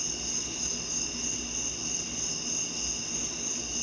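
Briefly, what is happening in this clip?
Night insects, crickets by their sound, trilling steadily in a chorus of several high-pitched pulsing tones.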